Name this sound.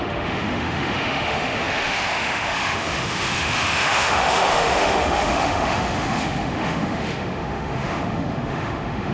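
aircraft engine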